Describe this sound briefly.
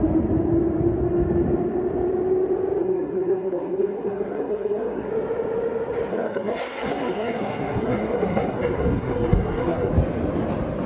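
Subway train approaching through a tunnel, a whine rising steadily in pitch as it nears.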